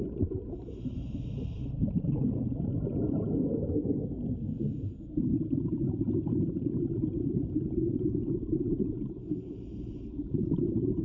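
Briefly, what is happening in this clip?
Scuba diver breathing through a regulator underwater.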